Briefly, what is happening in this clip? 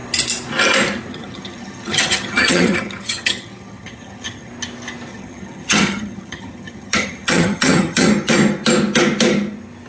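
Hammer blows on hot steel clamped in a bench vise as it is fullered out: single strikes and short groups.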